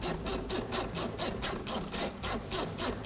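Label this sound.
ratchet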